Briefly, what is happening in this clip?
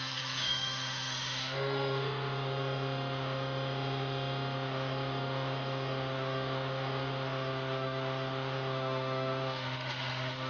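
Firewood processor running: a steady engine and hydraulic drone with a high whine from the chainsaw bar, which dips briefly as it cuts.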